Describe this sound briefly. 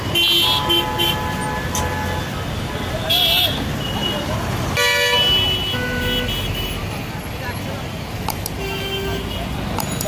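Busy city street traffic: a steady rumble of engines and tyres.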